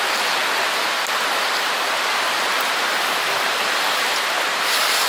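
Steady rush of a flowing stream, even and unchanging, with one faint tick about a second in.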